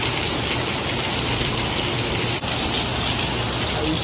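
Steady rain falling on wet brick paving and concrete.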